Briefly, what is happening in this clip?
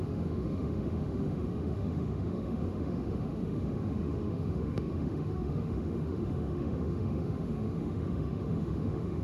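Steady cabin noise of a Bombardier CRJ-900 airliner in flight: a constant low rush of airflow with the hum of its rear-mounted turbofan engines and a faint steady whine.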